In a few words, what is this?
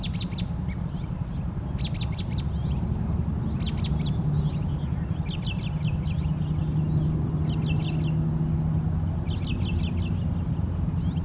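bird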